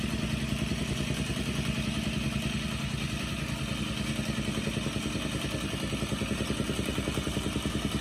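A small engine running steadily at idle, with an even, rapid pulse that does not change.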